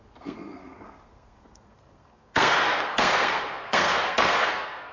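Five handgun shots fired in quick succession at bowling pins, starting about two and a half seconds in and coming roughly two-thirds of a second apart, each followed by a fading echo.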